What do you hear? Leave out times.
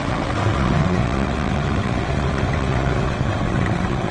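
Kubota M6040 tractor's diesel engine running under load, its note rising and falling, while the rear rotary tiller churns wet paddy mud.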